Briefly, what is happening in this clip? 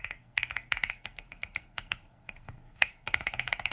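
Typing on a mechanical keyboard fitted with WS Morandi pre-lubed linear switches: fast runs of keystroke clacks broken by short pauses. Relatively quiet for switches that are not silent switches.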